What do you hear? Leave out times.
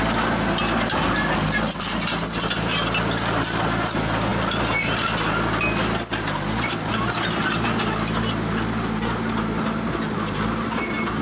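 Dump truck's engine running steadily, with scattered clicks and knocks over it.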